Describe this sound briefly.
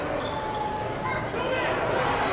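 Live basketball game sound in an arena: a ball bouncing on the hardwood court over a steady crowd murmur and scattered voices, with a few short, high squeaks.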